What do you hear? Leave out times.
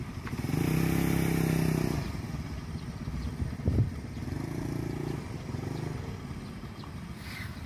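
Motorcycle engines idling and road traffic running steadily.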